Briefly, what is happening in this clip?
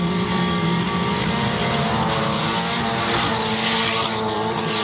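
Wreck-race cars' engines running hard at high revs on a dirt track.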